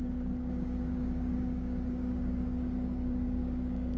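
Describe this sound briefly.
Ship's engine machinery running with a loud, steady drone: a constant low hum with a steady mid-pitched tone over it.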